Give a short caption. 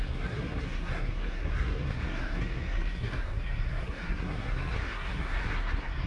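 Mountain bike riding fast over a rough dirt singletrack, heard from a camera on the bike: a steady low rumble of tyres and wind on the microphone, with rattling over the bumps.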